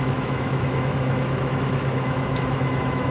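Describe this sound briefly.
Steady machine hum, like a fan or motor, with a low tone and several higher tones held throughout.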